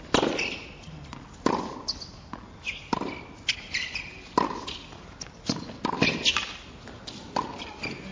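Tennis rally on a hard court: a sharp crack of racket on ball about every one and a half seconds, back and forth, with lighter knocks between the strikes.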